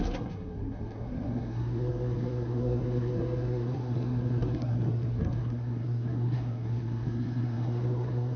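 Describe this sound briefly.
Mitsubishi Pajero Mini's engine heard from inside the cabin, pulling uphill on a winding road.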